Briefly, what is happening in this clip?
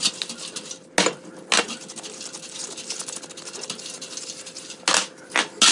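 Bristle brush scrubbing an aluminium impact wrench housing in a steel tray of cleaning liquid: irregular scratchy brushing and small splashes, with a few sharp knocks of the metal part against the tray.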